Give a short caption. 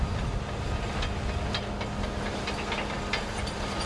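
Hydraulic excavator at work: a steady engine and hydraulic drone with frequent clanks and rattles.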